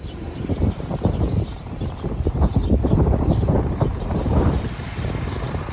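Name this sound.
birds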